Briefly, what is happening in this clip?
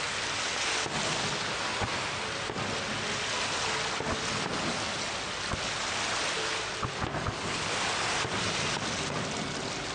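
Aerial firework shells bursting: sharp bangs and pops at irregular intervals, a dozen or more, over a steady rushing noise.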